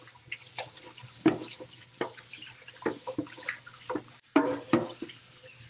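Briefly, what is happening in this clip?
Tap water running into a stainless steel sink while a stainless steel pan is scrubbed with a sponge and rinsed, with frequent clanks and knocks of the metal pan against the sink, some of them ringing.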